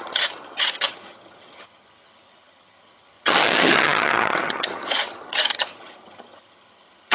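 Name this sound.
rifle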